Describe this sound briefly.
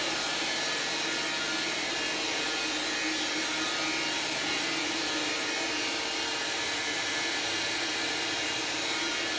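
Loud, steady running noise of the electric motor-driven pumps of a QME Quadraplex booster pump station: a constant hum over a broad hiss.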